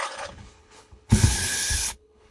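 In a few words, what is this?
cordless drill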